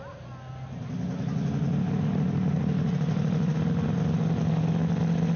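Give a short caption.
Light super stock pulling tractor's turbocharged diesel engine running loud under load.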